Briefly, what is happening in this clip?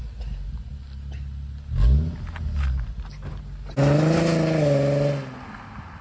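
The 3.7-litre V6 of an Infiniti Q50 with a Stillen axle-back exhaust being revved in place.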